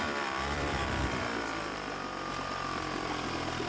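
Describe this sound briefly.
Yamaha 25 hp four-stroke outboard engine running on a test run after a powerhead replacement. It is revved up and let back down several times.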